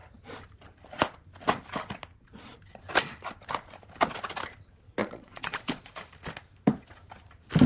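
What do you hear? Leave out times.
A utility knife blade scraping and cutting at the old paper cone and glued surround of a subwoofer, with the cone material cracking and tearing away from the frame in many short, rapid strokes. Two spells of busier scraping come in between sparser strokes.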